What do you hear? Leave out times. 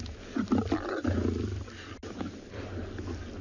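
Lions growling in deep, repeated pulses as they feed together on a warthog carcass, with the tearing and chewing of flesh and bone underneath.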